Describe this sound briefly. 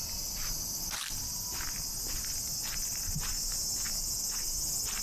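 A steady, high chorus of summer cicadas.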